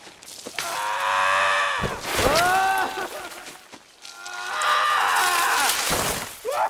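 Long, drawn-out voice-like cries, three in a row, each held about a second with its pitch bending up and down.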